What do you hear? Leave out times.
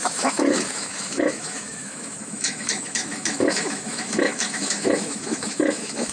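A sow and her litter of nursing piglets grunting in short bursts throughout.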